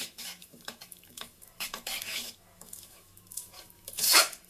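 A metal spoon stirring a thick, wet haleem mixture of ground grains, lentils and flour in a pressure cooker pot. It makes short scraping and clinking strokes against the pot, with the loudest scrape near the end.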